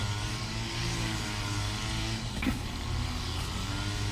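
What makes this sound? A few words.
pallet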